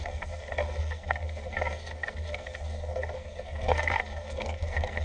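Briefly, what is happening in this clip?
Mountain bike rolling over a grassy, leaf-covered track: a steady low rumble with frequent rattles and knocks from the bike over the rough ground.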